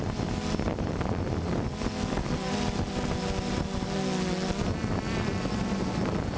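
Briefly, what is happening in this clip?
Quadcopter drone's motors and propellers buzzing steadily in flight, heard from the drone's own camera, with its pitch wavering up and down now and then as it manoeuvres. Wind on the microphone.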